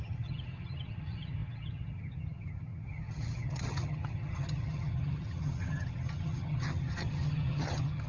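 A spade digging into wood-chip mulch and soil: from about three and a half seconds in, a series of short sharp chops and scrapes as the blade is driven in and the dirt turned up. A steady low rumble runs underneath.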